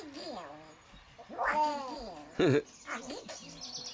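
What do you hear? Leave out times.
A baby laughing and squealing in a string of short, high calls that rise and fall in pitch, with brief pauses between them, while an adult plays with her.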